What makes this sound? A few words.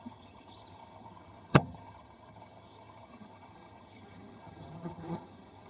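insect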